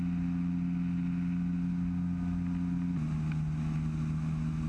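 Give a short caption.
Weight-shift microlight trike's engine and propeller droning steadily in flight.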